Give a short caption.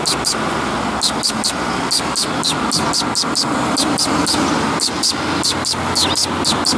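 Steady road-traffic noise.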